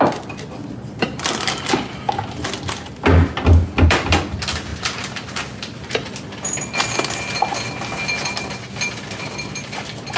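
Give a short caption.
Kitchen handling sounds: scattered light clicks and knocks of dishes on a countertop.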